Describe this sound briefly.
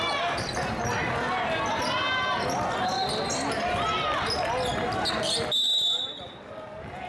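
Basketball game sound in a large hall: a ball bouncing on the court, sneakers squeaking and many overlapping voices from players and spectators.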